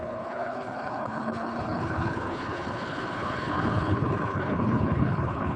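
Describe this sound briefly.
Sur-Ron electric dirt bike's drivetrain whining while riding, over wind and tyre noise.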